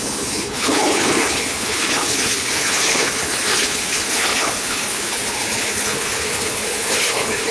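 CNC plasma cutter torch cutting a steel sheet. There is a sharp crack about half a second in as the arc strikes, then a steady, loud rushing hiss of the plasma arc.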